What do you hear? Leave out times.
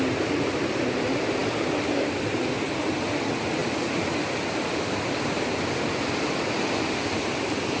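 Steady rush of a fast, rocky river, water running over stones and small rapids.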